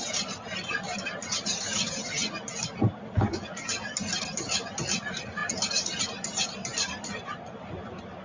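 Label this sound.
whisk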